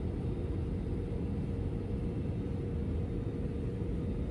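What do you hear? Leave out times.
Steady cabin roar of an Airbus A320 in flight: engine and airflow noise heard from a passenger seat.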